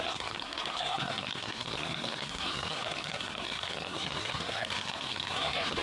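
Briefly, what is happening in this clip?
Steady patter of rain on a surface close to the microphone, full of fine crackling drops. Short distant shouted voices come through it now and then.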